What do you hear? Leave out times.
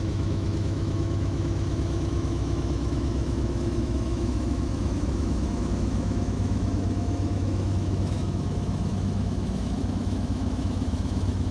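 Diesel locomotives pulling a loaded ballast train away from a stop under heavy throttle, their engines running with a deep steady drone. The drone grows louder as they approach and pass, and the engine note rises in pitch as they throttle up.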